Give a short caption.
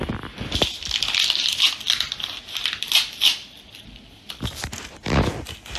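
Thin pink plastic wrapper of an L.O.L. Surprise doll pack crinkling and tearing as small fingers pull it open.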